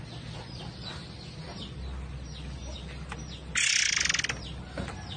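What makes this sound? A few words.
songbird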